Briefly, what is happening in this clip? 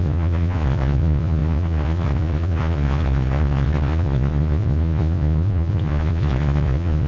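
Strong wind on the outdoor camera's microphone: a loud, steady low rumble with a rushing hiss over it.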